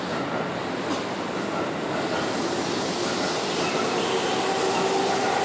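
Keihan electric commuter train moving along the station platform, a steady rumble of wheels on rail that grows louder toward the end. A faint motor hum rises slowly in pitch from about halfway through as the train gathers speed.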